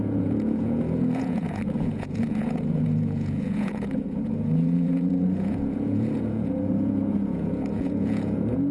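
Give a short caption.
Jet ski engine running at speed over choppy water, its pitch rising several times as the throttle opens, with spray and waves splashing against the hull.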